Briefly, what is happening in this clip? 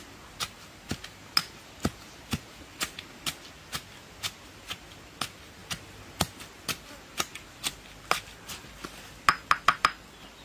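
Pestle pounding chili in a stone mortar.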